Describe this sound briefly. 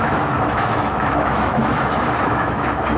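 Diesel engine of a backhoe loader running steadily as the machine moves.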